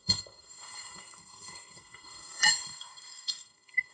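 A drinking glass clinks sharply against a hard surface once, with a brief ringing, about two and a half seconds in, amid quieter clatter of dishes and cutlery at a meal.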